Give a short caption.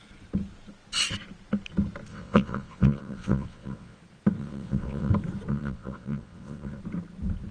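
Knocks and thumps against a kayak hull with some water splashing as a large red drum is lifted aboard and handled.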